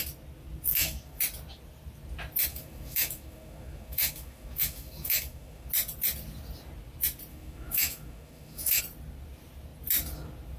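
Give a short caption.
Grooming scissors snipping the hair around a dog's paw.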